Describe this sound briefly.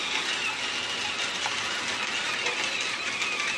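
Battery-powered John Deere ride-on toy tractor driving along, its electric motor and gearbox giving a high, wavering whine.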